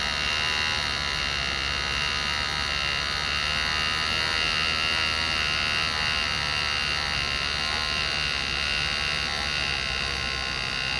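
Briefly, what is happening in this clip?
Lindsay PalmControl air graver buzzing steadily as its pneumatic handpiece drives the graver point, cutting shading into an engraved metal plate.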